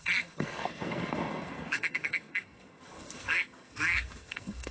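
Duck quacking: a quack near the start, a rapid run of short quacks about two seconds in, then two more single quacks. A sharp click sounds just after the start.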